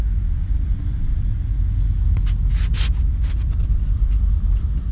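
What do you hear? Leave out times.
Wind buffeting the camera's microphone: a loud, steady, gusting low rumble.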